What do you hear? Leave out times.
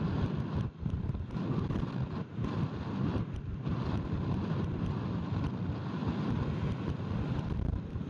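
Wind buffeting the microphone of a high-altitude balloon payload's onboard camera: a steady low rumble that rises and falls.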